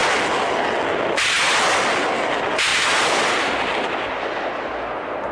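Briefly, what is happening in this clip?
BM-27 Uragan multiple rocket launcher firing a volley of 220 mm rockets.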